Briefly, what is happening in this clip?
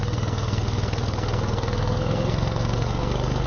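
LCT Storm Force 4.8 hp 179cc single-cylinder snowblower engine on a minibike running at full throttle under load in a 0–30 mph run.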